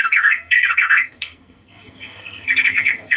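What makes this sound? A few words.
bulbul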